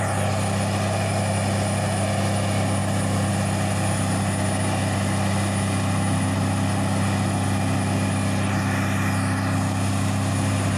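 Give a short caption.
John Deere 8800i self-propelled forage harvester chopping crop under load: a loud, steady machine drone with a deep hum and a thin high whine.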